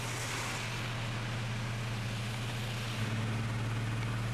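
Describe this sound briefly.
Vehicle engine humming steadily as it drives along a rain-soaked, flooded street, with an even hiss of rain and wet tyres throughout.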